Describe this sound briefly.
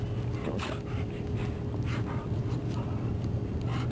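Old English Sheepdogs playing in snow.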